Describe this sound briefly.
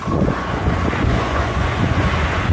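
Rushing wind on the microphone of a moving skier.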